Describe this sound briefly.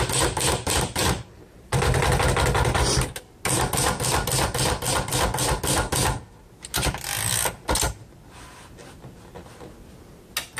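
1956 Royal Quiet De Luxe manual typewriter being typed on.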